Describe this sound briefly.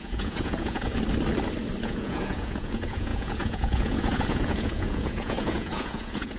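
Mountain bike ridden down a dirt trail: a steady rush of wind and tyre noise, with frequent rattles and knocks from the bike over bumps and roots.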